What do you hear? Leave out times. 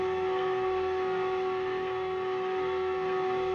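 The loudspeaker of a NordMende Elektra 58 valve radio sounding the signal generator's steady test tone, one even mid-pitched note with an overtone, while IF transformer III is peaked during AM alignment.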